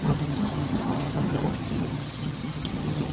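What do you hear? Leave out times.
Thunderstorm.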